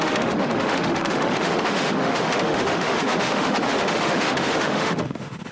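Tornado's rear-flank downdraft wind roaring against a car, probably over 100 mph by the riders' estimate. The loud, even roar drops off sharply about four and a half seconds in.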